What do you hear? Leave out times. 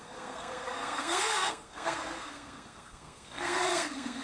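3D fixed-pitch quadcopter with Redcon 2217 2200 KV motors and 8045 propellers flying aerobatics.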